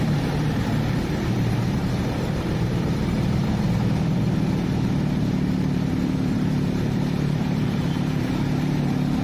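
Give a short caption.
Tractor-driven threshing machine running steadily, with a continuous low engine drone as crop bundles are fed in.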